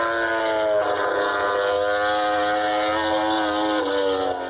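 Repsol Honda MotoGP bike's V4 engine at high revs, its note slowly falling and then jumping up sharply about a second in and again about four seconds in.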